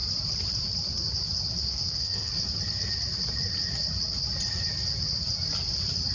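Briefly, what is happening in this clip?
A steady, high-pitched chorus of insects, a continuous fast-pulsing buzz. A few faint short chirps come in small groups at intervals.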